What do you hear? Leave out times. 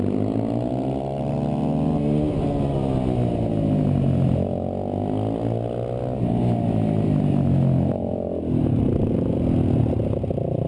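KTM 525 supermoto's single-cylinder four-stroke engine under race riding, revving up and dropping back again and again as it accelerates out of corners and slows into them.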